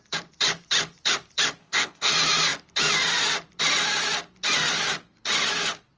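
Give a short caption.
Electric drill with a 3/4-inch spade bit boring out an aluminium oil drain flange to enlarge its threaded bore. The trigger is pulsed.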